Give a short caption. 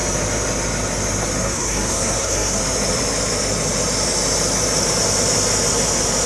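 A 460 V8 in a 1976 Lincoln Continental Mark IV idling steadily.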